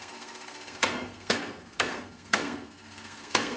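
Five hard knocks on a Litron Nano L pulsed Nd:YAG laser head as it is struck in a rough-handling test of its ruggedness. The first four come about half a second apart starting half a second in, and the fifth follows after a gap of about a second. A steady electrical hum runs underneath.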